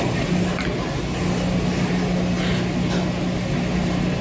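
Room tone: a steady low electrical hum with faint background hiss, and one faint click about a second in.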